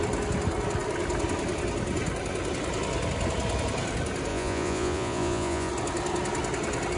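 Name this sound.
truck engine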